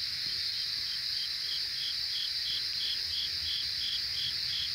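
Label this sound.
cricket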